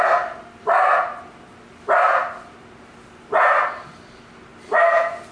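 A dog barking, five single barks spaced a second or so apart.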